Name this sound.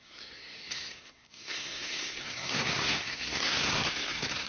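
plastic bag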